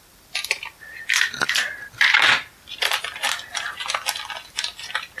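A small clear plastic bag being cut open with a utility knife and handled: a few sharp clicks and rustles about one to two and a half seconds in, then lighter, busier crinkling of the plastic.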